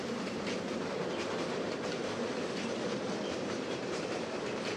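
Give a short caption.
Alaska Railroad passenger train crossing a steel truss bridge on jointed rail. The diesel locomotive's low rumble comes first.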